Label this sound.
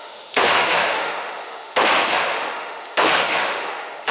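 pistol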